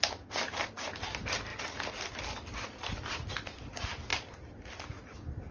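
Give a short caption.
Scissors cutting through a brown paper mailer bag: a run of short, irregular crisp snips with paper rustling.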